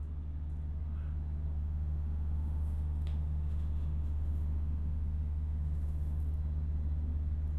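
Steady low hum, unchanging throughout, with one faint click about two and a half seconds in.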